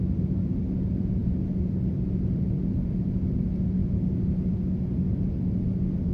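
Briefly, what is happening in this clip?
Steady in-flight cabin noise of a Boeing 787-9 heard from a window seat beside the engine: a constant rumble of engine and airflow with a steady low hum.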